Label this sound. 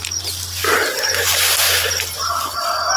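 bird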